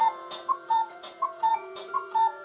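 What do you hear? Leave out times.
Black Forest cuckoo clock striking twelve.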